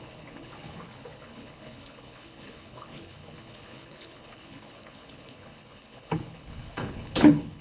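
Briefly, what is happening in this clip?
Cold water poured in a thin stream into a pot of hot, bubbling melted beeswax. It runs steadily, with a few sharp pops.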